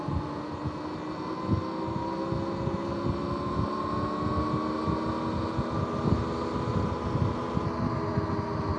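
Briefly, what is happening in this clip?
Sur-Ron X electric dirt bike's motor and drivetrain whining under way.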